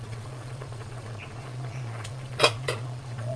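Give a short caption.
Aluminium cooking lid clanking against a wok.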